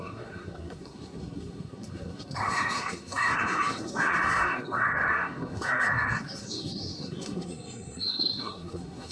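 Carrion crow cawing five times in quick succession, each caw about half a second long, followed by faint high chirps from a small bird.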